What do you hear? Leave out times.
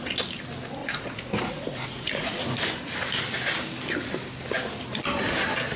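Close-miked eating: chewing and biting into chicken wings and pizza, with irregular wet smacks and clicks of the mouth.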